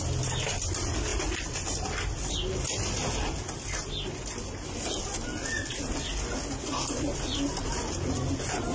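A flock of red domestic pigeons cooing, with a few short sharp clicks among the birds.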